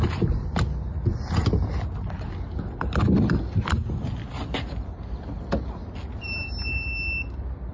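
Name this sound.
knocks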